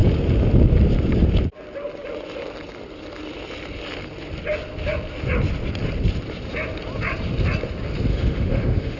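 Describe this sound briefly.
Wind buffeting the microphone of a camera on a bicycle riding over snow-covered ice, under the rumble and crunch of homemade studded road tyres.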